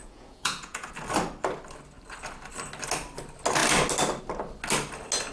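A key going into a Zemismart Tuya Zigbee smart lock's cylinder and turning it by hand: a run of clicks, rattles and key jangles, the densest about three and a half seconds in, from the key and the door's lock mechanism as the door unlocks and opens. This is the manual key override working with the lock's battery out.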